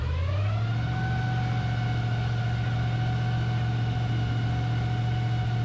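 Tour boat's motor speeding up, its whine rising in pitch over the first second and then holding steady over a low hum.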